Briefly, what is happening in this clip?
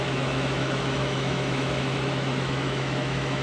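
Hurco VC500i five-axis CNC mill running, its spindle turning a small end mill through a metal part: a steady machine hum with a strong low drone.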